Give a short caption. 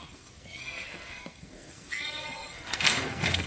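Lambs bleating.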